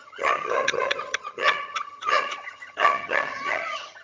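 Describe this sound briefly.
Domestic turkeys gobbling.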